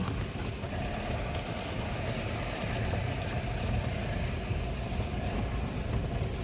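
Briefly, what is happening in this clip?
Car driving over a rough, muddy dirt road, heard from inside the cabin: a steady engine and tyre rumble.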